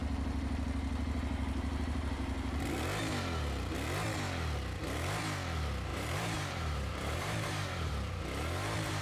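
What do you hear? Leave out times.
Honda X-ADV 745's 745 cc parallel-twin engine running through its exhaust.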